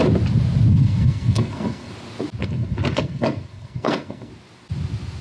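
Rubbing and scraping as a heavy red power cable is handled and worked by hand, with several sharp clicks in the middle. The rubbing stops briefly about four and a half seconds in, then starts again.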